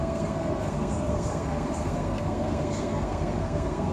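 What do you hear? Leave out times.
Steady rumble and hum heard inside a passenger coach of the Argo Parahyangan (Turangga stock) as it rolls slowly along, with a few faint clicks.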